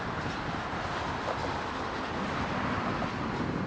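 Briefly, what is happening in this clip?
Lead diesel-electric locomotives of a loaded coal train passing close by, engines running with a low drone and a whine that slowly falls in pitch.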